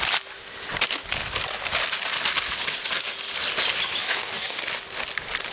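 A large paper bag crinkling and rustling in a dense run of crackles as a German Shorthaired Pointer rolls on it and chews it.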